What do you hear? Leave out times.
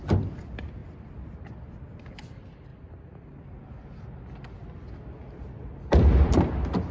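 Car doors being worked on a Honda.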